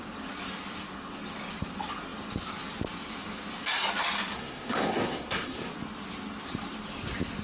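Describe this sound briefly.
Kitchen clatter: dishes and utensils clinking in scattered short clicks over a steady hiss.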